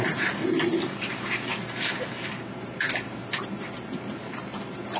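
Raccoons at food dishes: a low call early on, amid scattered sharp clicks and crunches as they eat dry dog food kibble. The loudest click comes about three seconds in.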